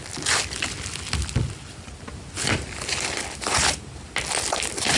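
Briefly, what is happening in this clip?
Hands kneading, stretching and folding glossy slime, making irregular sharp pops and crackles as trapped air is squeezed out.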